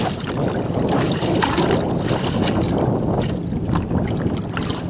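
Wind buffeting the microphone and water lapping against the hull of a bass boat on choppy water, with a few small knocks.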